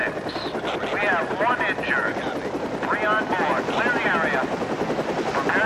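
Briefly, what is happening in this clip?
A helicopter running steadily as it flies low over a river and sets down, with many people calling and shouting over it.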